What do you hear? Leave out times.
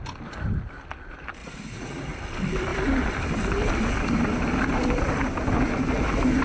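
Mountain bike coasting down a trail.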